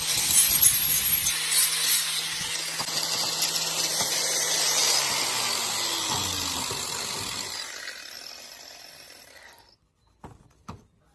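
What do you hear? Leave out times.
Angle grinder with a thin cut-off disc cutting notches into a rusty rectangular steel tube: a series of short harsh cuts with the motor running between them.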